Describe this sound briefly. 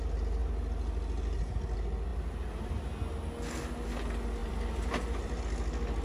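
Kobelco SK250 excavator's diesel engine running under load as it digs soil and swings to load a dump truck.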